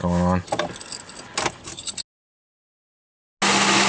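Keys jangling and light clicks for about a second and a half, after a short murmur from a voice; then a cut to silence, and near the end the steady low hum of an idling engine begins.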